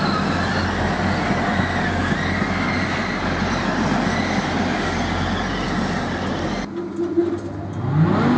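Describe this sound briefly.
Grand Central Class 180 diesel multiple unit running over the pointwork past the camera: underfloor diesel engines droning, wheels on the rails with high wheel squeal early on.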